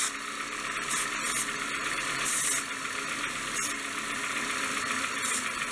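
Aerosol brake cleaner hissing from its straw in several short bursts, sprayed around a suspected leaking intake manifold gasket as a vacuum-leak test, over the steady idle of a Toyota 2.4-litre four-cylinder engine.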